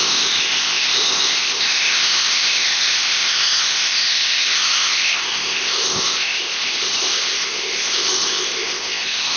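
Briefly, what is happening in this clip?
Airbrush spraying white paint.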